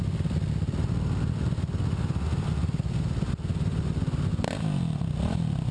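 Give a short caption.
Dirt bike engines running and revving close by.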